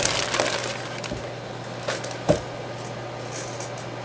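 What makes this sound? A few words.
plastic bag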